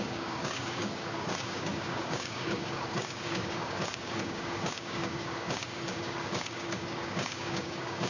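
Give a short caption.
Automatic horizontal powder and liquid sachet filling and packaging machine running under test.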